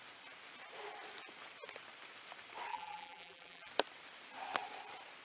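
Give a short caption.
Rain falling steadily.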